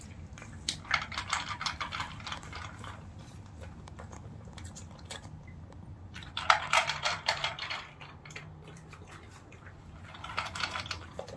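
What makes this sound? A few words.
dog chewing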